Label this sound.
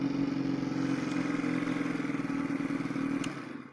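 motorcycle engine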